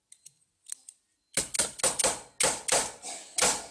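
A hand tool striking a small metal micro motor repeatedly to work its tiny bearing out: about eight sharp knocks, starting about one and a half seconds in.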